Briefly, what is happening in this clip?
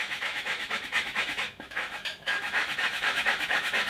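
Orange peel being grated on a flat metal hand grater.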